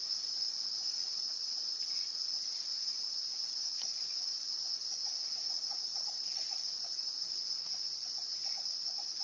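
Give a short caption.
Insect chorus: a steady, high-pitched shrill drone.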